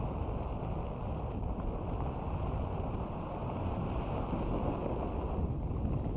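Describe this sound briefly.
Wind rushing over an action camera's microphone during a snowboard run down a packed-snow slope, mixed with the board sliding and scraping over the snow.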